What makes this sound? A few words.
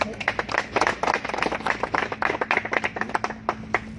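clapping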